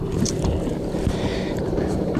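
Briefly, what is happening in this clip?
Steady low hum of a boat's electric bow-mount trolling motor holding the boat in place.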